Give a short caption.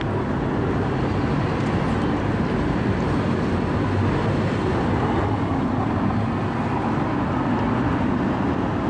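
Steady city traffic noise, a constant low rumble of passing vehicles with no clear events standing out.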